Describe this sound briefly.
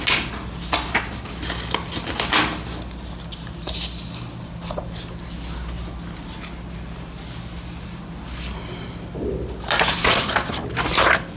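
Paper pages of a printed booklet being handled and turned: scattered short rustles and clicks.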